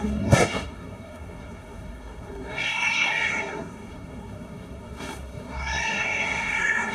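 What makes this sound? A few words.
kitten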